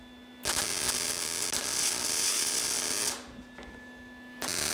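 MIG welder arc crackling and hissing in two runs, starting about half a second in and again near the end, with a short pause between: short welds being laid along a steel pipe rail. A faint steady hum is left in the pause.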